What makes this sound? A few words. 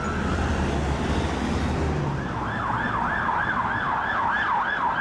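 siren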